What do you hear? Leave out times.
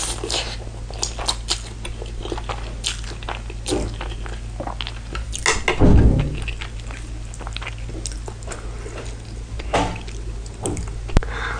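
Close-miked mouth sounds of someone eating Atta Maggi instant noodles.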